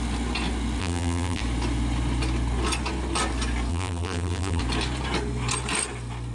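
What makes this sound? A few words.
excavator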